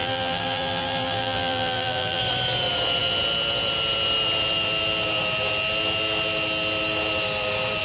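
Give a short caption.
Pneumatic angle grinder with a tungsten-alloy milling disc cutting metal: a loud, steady high whine that sinks slowly in pitch as the disc bites and the tool comes under load.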